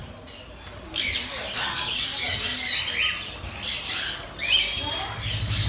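Aviary birds chirping: many short, high calls and squeaks, starting about a second in. A low steady hum comes in near the end.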